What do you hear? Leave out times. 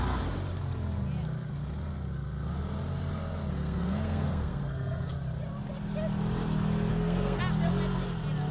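Polaris RZR side-by-side's engine revving and running under load as it crawls up a rock ledge.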